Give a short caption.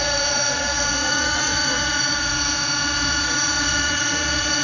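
Radio-controlled model helicopters hovering and flying low: a steady, high, many-toned whine from their motors and rotors. The pitch wavers a little as they manoeuvre.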